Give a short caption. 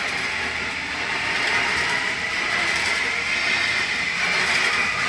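Red-and-white S-Bahn electric multiple unit passing close by: a steady rush of wheels on rail with a high whine.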